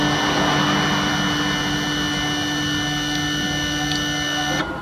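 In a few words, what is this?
CNC router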